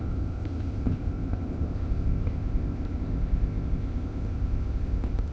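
Low, steady rumble of a car's engine and tyres heard from inside the cabin while the car is moving.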